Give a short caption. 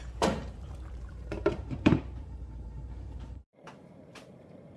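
Chicken pieces simmering in paksiw sauce in a pan, bubbling steadily, while metal tongs clink against the pan and meat a few times.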